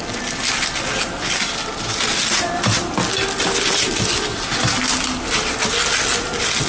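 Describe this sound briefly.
Plastic cling wrap crinkling and crackling in irregular bursts as hands fold it, together with a leaf, around a fried beef patty.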